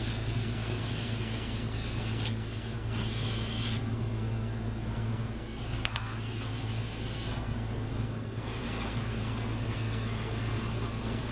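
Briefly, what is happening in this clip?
Oxy-acetylene cutting torch hissing as it cuts through old steel, with stretches of louder hiss several times.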